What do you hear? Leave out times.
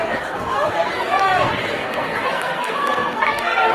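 Crowd of spectators in the stands, many voices talking over one another.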